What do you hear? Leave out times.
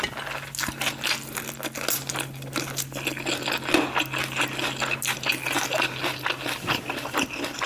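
Close-miked chewing of a mouthful of fresh rice-paper spring roll: many small wet mouth clicks and soft crackles, irregular throughout.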